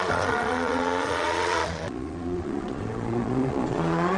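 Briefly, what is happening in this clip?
Lamborghini supercar engines accelerating hard. The pitch climbs sharply through the revs and drops back at each upshift, again and again.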